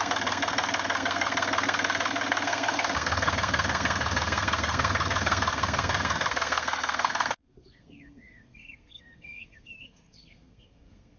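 Three-cylinder raw-water-cooled Volvo Penta marine diesel running with a steady, fast clatter; its low end gets heavier about three seconds in. It stops abruptly after about seven and a half seconds, and faint bird chirps follow.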